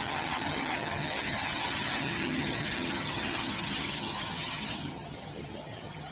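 Steady hiss of rain on a wet city street, mixed with tyres on the wet road, which drops off noticeably about five seconds in.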